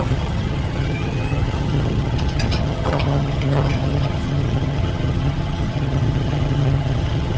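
Steady low drone, with a few faint clicks and rustles about two and a half to three and a half seconds in.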